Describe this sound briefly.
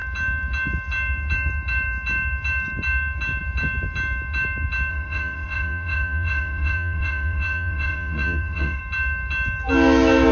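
Railroad crossing bell ringing steadily over a low rumble.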